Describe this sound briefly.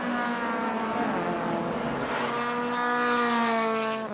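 Engines of a pack of race cars revving hard, several at once. The pitch climbs through each gear and drops at each shift, over and over.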